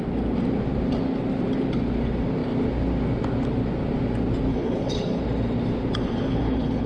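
Steady drone of ship's machinery, a constant low hum and rumble, with a few light clinks of a fork and spoon on a plate.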